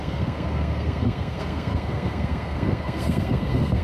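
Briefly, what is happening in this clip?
Diesel engine of a semi-truck tractor running steadily.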